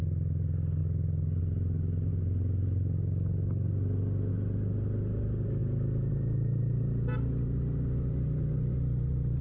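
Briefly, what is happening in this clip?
Yamaha MT-07's 689 cc parallel-twin engine running under throttle at city speed. Its note climbs.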